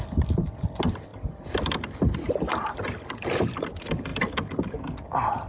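Irregular knocks, clicks and rustling of a fishing rod and reel being handled on a kayak while tangled lines are sorted out.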